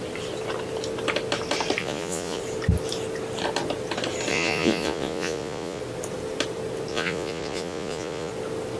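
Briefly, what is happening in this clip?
Soft, irregular clicks and small mouth and movement sounds from the cats in the kennel, scattered over a steady faint hum.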